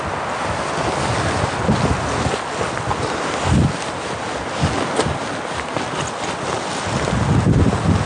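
Wind blowing across the microphone: a steady rush with several short low buffets.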